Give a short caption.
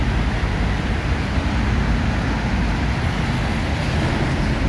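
Heavy rain falling on a city street, a steady hiss, mixed with the noise of traffic on the wet road.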